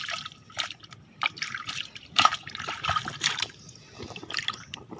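Hands digging and scooping wet mangrove mud under shallow water, reaching into a mud crab's burrow: irregular squelching and splashing, quieter toward the end.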